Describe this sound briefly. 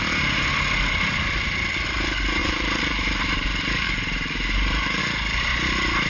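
Dirt bike engine running as the bike is ridden along a rough trail, rising and falling with the throttle, with chassis clatter and a few sharp knocks from bumps.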